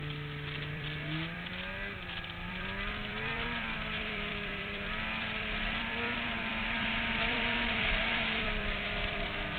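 Polaris 600 RMK snowmobile's two-stroke twin engine heard from the rider's helmet, rising in pitch as it accelerates from about a second in, then holding a steady higher note while a rush of noise grows beneath it toward the end.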